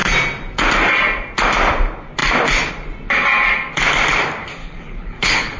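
Pistol shots fired in an indoor range: about nine sharp reports, unevenly spaced half a second to a second apart, some in quick pairs, each trailing off in a short echo from the room.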